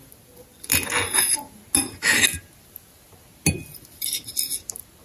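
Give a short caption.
Metal fork cutting into a soft baked broccoli bake and tapping and scraping against a porcelain plate: a faint series of separate clinks and short scrapes.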